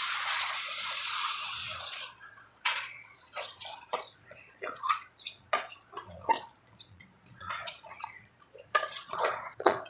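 Water poured from a cup into a pan of masala-coated chicken pieces, a steady pouring rush for about two and a half seconds. It then stops and gives way to irregular clicks and scrapes of a spoon in the pan as the curry is stirred.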